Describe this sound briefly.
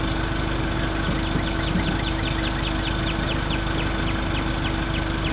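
An engine idling steadily with a constant hum.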